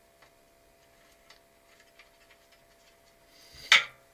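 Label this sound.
screwdriver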